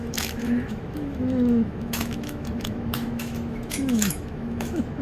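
Scattered sharp clicks and light rattles, several a second at times, as a cat plays with a feather wand toy on a rug, over a steady low hum with a few short sliding tones.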